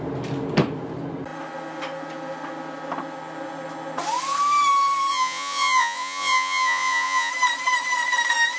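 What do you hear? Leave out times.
Short, loud bursts of a power tool over a steady machine hum.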